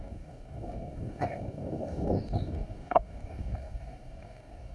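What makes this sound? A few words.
kayak paddling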